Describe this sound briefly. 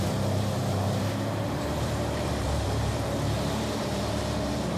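Tow-behind wood chipper's engine running steadily at high speed.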